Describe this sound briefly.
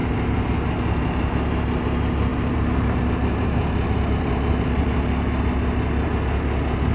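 Renault Kerax 420 dCi truck tractor's six-cylinder diesel engine idling steadily.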